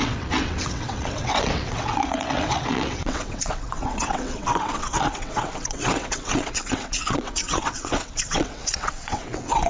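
Close-miked crunching and chewing of frozen jelly: many quick, irregular crisp crunches as the icy pieces are bitten and chewed.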